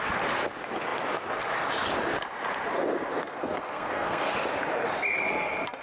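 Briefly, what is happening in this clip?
Ice hockey play around the net: skates scraping and carving the ice, with sharp stick and puck clacks and a shot on goal.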